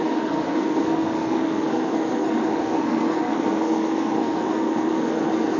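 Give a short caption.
Fire pumper and portable water pump engines running steadily with a constant hum, pumping water.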